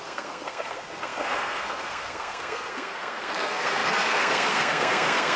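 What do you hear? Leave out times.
Small ocean waves washing up a sandy beach.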